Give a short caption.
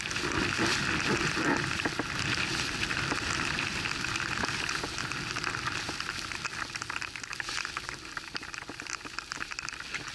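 Skis running through snow with a steady crackling hiss, mixed with wind and rubbing on the handheld camera's microphone; the hiss swells and fades, with a few short knocks.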